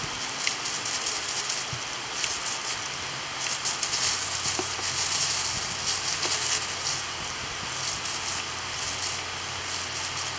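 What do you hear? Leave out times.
Thin gloved hands working hair-colour cream through hair: a soft, uneven rustling that comes and goes.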